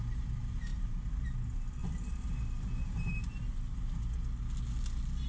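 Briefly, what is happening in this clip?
Truck under way: its engine and road noise make a steady low rumble, with a constant hum and a faint whine held throughout.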